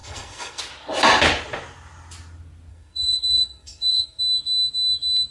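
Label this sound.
cooktop beeper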